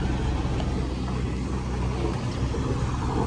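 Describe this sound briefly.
Komatsu D39PX bulldozer's diesel engine running steadily.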